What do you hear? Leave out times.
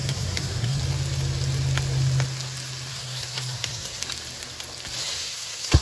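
Food sizzling in a frying pan, with scattered clicks, knocks and scrapes of a utensil being stirred against the pan.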